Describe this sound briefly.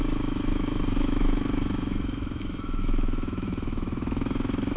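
Motorcycle engine running steadily while riding along a rough dirt road.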